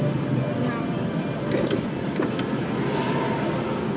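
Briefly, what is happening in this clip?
Inside a car's cabin: a steady low rumble from the car as it waits in a queue of traffic, with a couple of light clicks.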